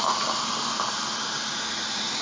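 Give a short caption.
A carbonated canned drink being poured into a stainless steel tumbler, running and fizzing steadily with small crackles.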